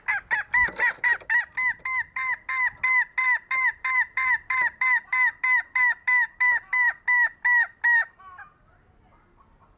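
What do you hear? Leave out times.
Female green junglefowl calling for a mate.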